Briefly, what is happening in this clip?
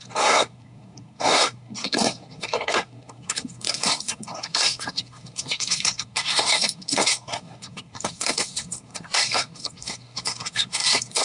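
Trading-card packs being opened by hand: a box cutter slitting the box.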